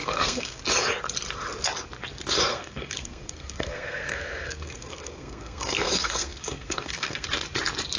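Close-miked biting and chewing of sauce-coated fried chicken: the breaded crust crunches in clusters of sharp crackles.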